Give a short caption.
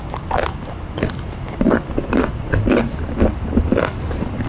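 Eating sounds: a utensil clicking and scraping against a plastic bowl and chewing with lip smacks, in about a dozen irregular sharp clicks. Behind them, insects chirp steadily in short, evenly repeated high trills.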